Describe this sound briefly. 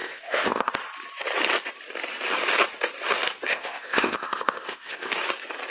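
Crunchy foam ice coated in matcha powder being bitten and chewed right at a lapel microphone.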